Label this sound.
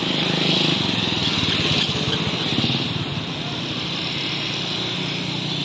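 motorcycle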